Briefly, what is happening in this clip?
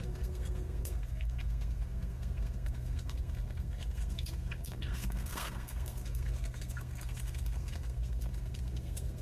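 Scattered light clicks and taps, a few sharper ones standing out, over a steady low hum.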